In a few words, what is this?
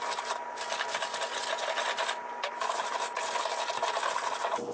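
hand plane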